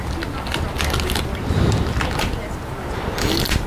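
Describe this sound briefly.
Nitrile-gloved fingers working a laptop's display cable connector: soft rustling broken by several sharp small clicks.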